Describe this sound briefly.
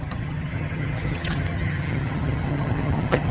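Diesel engine of a Ford-based motorhome idling steadily, a low hum, with a few faint clicks over it.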